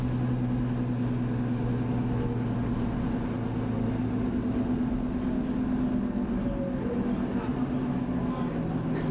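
Leyland Lynx Mk2 bus with a Cummins L10 diesel engine running under way, heard from inside the passenger saloon as a steady low engine hum over road rumble. The engine note shifts about halfway through.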